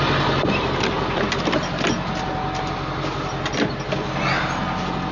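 Clicks and knocks of a camper van's side door being opened and someone climbing into the box, the loudest a sharp knock near the end, over a steady low hum.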